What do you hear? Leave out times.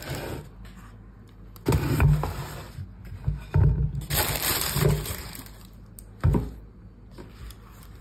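Rustling, scraping and bumping of flat shoes and tissue paper being handled and lifted out of a shoebox, in several short bursts with quieter gaps between.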